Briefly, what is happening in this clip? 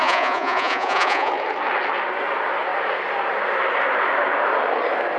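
Jet noise from the twin General Electric J79 turbojets of an RF-4 Phantom II flying past.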